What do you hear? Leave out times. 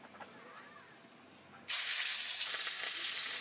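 Scattered light clicks and knocks.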